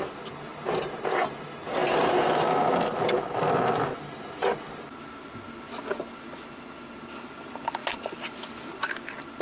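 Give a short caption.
Small objects being handled: scattered clicks, taps and knocks at irregular intervals.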